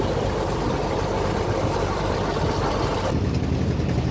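A boat's engine running steadily, a low hum under a haze of water and wind noise; about three seconds in the hiss drops away and the hum goes on with a slight regular pulsing.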